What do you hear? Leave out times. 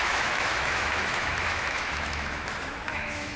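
Audience in an ice rink applauding steadily.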